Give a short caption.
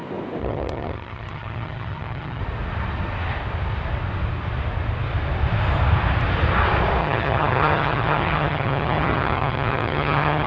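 Jet engine noise of an Airbus A380 departing.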